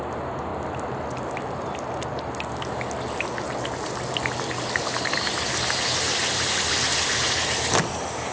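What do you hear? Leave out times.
Self-heating meal kit being readied.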